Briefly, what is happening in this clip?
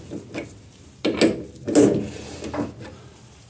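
Steel rod being threaded by hand in a stopped lathe's chuck: a few irregular scraping and clunking metal sounds as the threading wrench and chuck are worked round.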